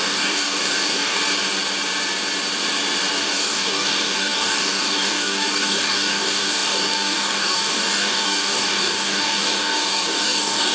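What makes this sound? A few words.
mixer grinder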